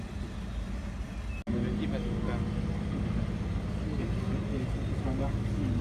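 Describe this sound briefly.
Background murmur of visitors' voices in a hall.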